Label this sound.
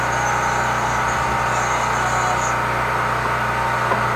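pressure washer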